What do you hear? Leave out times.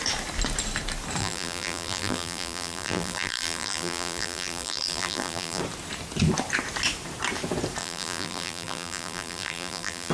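Two kittens crunching dry kibble: sharp, irregular crunches, some louder than others, with short gaps between.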